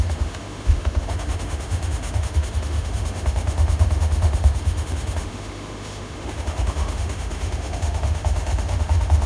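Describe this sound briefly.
Faber-Castell Polychromos white colouring pencil scribbling over a printed photo on paper, in runs of quick strokes with brief pauses.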